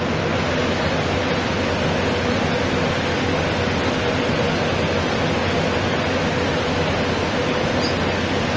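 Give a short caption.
Steady hiss of room noise with a faint steady hum, unchanging throughout.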